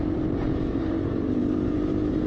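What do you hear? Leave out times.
A 2018 KTM 350 EXC-F's single-cylinder four-stroke engine running steadily as the dirt bike is ridden at speed. Its note rises and falls a little with the throttle.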